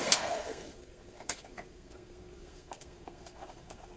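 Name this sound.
lathe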